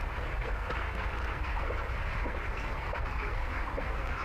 Utena, Lithuania, evening in the park - evening in the park